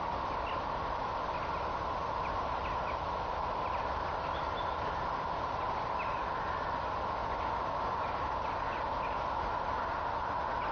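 A pony walking, with faint, irregular hoofbeats over a steady outdoor hiss.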